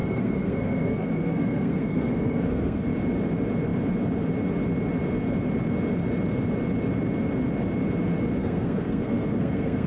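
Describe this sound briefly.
Steady engine and airflow noise inside an airliner's cabin during the climb after takeoff, with a thin steady whine above it.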